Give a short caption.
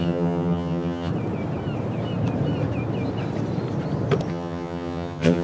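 A flock of birds calling.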